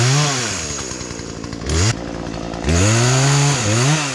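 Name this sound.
chainsaw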